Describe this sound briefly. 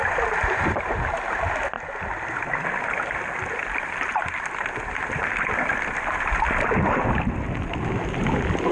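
Water sloshing and gurgling around a submerged camera housing, muffled.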